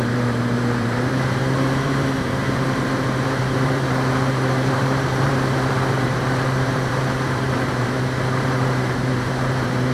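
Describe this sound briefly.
E-flite Clipped Wing Cub's brushless electric motor and propeller running steadily in flight, a constant hum over a rush of air.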